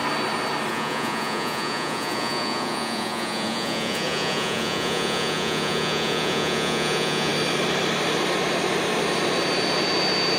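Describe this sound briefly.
Sanitaire SC679J commercial upright vacuum cleaner running on carpet.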